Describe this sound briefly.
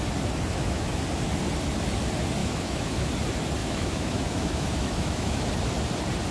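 Rhine Falls' white water rushing: a loud, steady noise of falling water.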